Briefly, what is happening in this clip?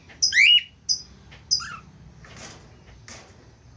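Cockatiels calling.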